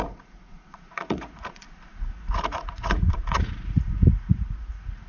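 A series of sharp clicks and light clattering, then uneven low thumps and rumbling from about one and a half seconds in.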